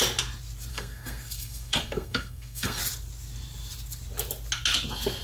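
Scattered faint clicks and taps of a steel bolt and the mid-shaft bracket being handled as the bolt is started by hand, over a steady low hum.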